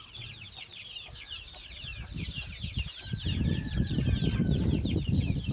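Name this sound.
rooster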